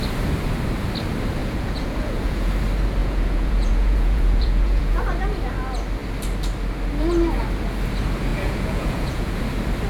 頭城鎮石城里, Yilan County - Next to the fishing port
Next to the fishing port, Tourist, On the coast, Sound of the waves, Very hot weather
Sony PCM D50+ Soundman OKM II
Toucheng Township, Yilan County, Taiwan, 21 July, ~15:00